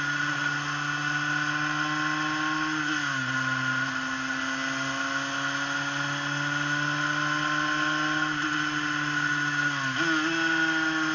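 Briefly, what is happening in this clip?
Superkart's twin-cylinder two-stroke racing engine running at high revs under way, its buzzing note climbing slowly as it pulls.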